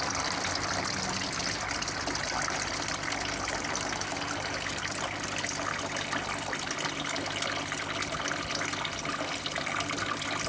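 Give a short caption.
Garden water feature trickling steadily: water pouring from a cascade of jugs into a wooden half-barrel.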